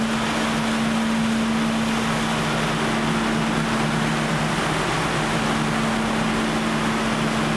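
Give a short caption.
Loud, steady machinery noise in a ship's engine room, with a constant hum at two pitches running under it.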